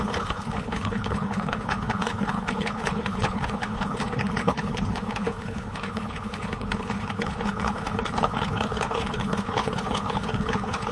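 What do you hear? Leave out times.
Electric meat grinder running steadily as it grinds bars of soap and pushes them out through the cutting plate in strands, with a fast, even pulsing hum from its motor and gears.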